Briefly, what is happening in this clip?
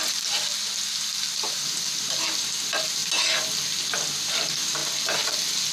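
Chopped onions frying in oil in a pan, a steady sizzle, while a metal spatula stirs them with irregular scrapes and clicks against the pan. The onions are close to done.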